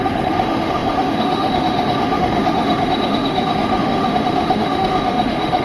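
2004 Subaru STI's turbocharged 2.5-litre flat-four boxer engine idling with a misfire on cylinder two, caused by an ignition coil that is not firing.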